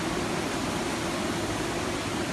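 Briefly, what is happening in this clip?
Steady rushing water from an indoor surf simulator, its pumps driving a thin sheet of water up a padded slope, loud and unchanging throughout.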